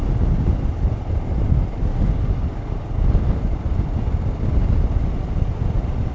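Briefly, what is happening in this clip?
Royal Enfield Himalayan's single-cylinder engine running at road speed while riding, a steady low rumble mixed with wind noise on the microphone.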